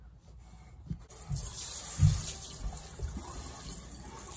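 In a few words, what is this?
sink sprayer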